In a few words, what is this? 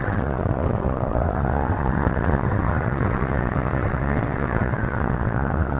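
wind noise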